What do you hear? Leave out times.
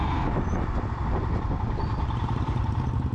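Royal Enfield Himalayan's single-cylinder engine running at road speed as the bike is ridden, with steady road and wind noise.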